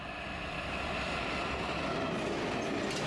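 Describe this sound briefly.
Class 232 'Ludmilla' diesel-electric locomotive approaching and passing with a freight train.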